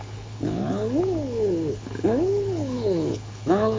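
Spotted hyena calling: three drawn-out calls that rise and fall in pitch, each about a second long, the last one shorter.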